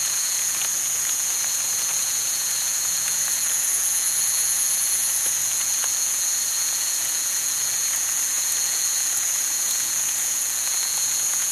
Hawkesworth Bridge, Macal River Park, Joseph Andrew Dr, San Ignacio, Belize - Cicadas in the rain
Cicadas during rainy season in San Ignacio, Belize
January 2016